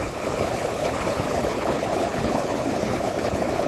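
An engine running steadily at idle, a constant hum with no change in pitch.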